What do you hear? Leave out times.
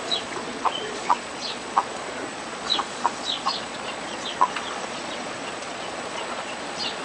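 Chickens clucking.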